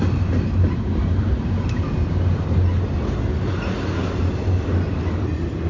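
Intermodal freight train's double-stack container cars and trailer cars rolling past: a steady low rumble of steel wheels on rail, with one brief sharp click about one and a half seconds in.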